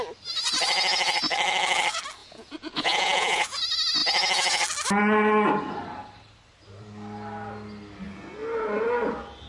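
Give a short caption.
Cattle lowing softly.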